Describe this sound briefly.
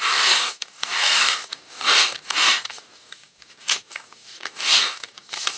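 Manual hand drill boring, with a rhythmic rasping scrape on each stroke.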